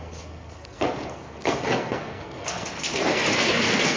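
Diwali firecrackers going off: a few sharp bangs in the first half, then about a second of loud rushing, crackling noise.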